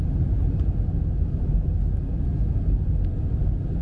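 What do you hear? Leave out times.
Airbus A320 cabin noise heard inside the cabin: a steady, even, deep rumble of the jet engines and airflow, with no rise or fall.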